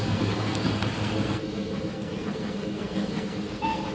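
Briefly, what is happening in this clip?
Small industrial saddle-tank steam locomotive: a loud steam hiss.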